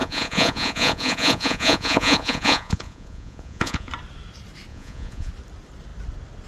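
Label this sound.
hand saw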